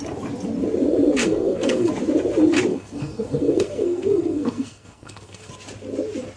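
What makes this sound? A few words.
pigeon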